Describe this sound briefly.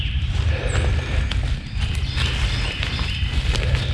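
Footsteps and rustling in dry leaf litter and brush, with scattered crunches and handling noises as a downed wild turkey is reached and moved, over a steady low rumble.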